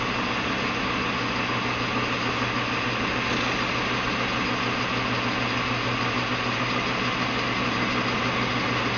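Metal lathe running steadily as the tool faces the band-sawn end of a stainless steel rod.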